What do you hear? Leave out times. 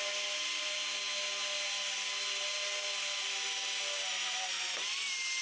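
Corded DeWalt electric drill running steadily as its bit bores into the steel frame of a motorhome; the bit is dull from repeated use.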